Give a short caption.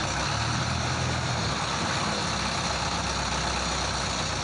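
The engine driving the winch of a small drop-hammer pile rig runs steadily as the hammer weight is hoisted up the mast and lowered. Its low hum strengthens and eases off several times as the load on the winch changes. No hammer blows are heard.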